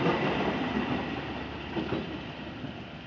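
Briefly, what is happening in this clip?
A diesel-hauled passenger train running through a station.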